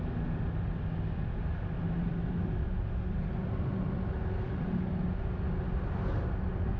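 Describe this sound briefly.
Diesel engine of a MAN Lion's City GL articulated bus running, heard from outside the bus.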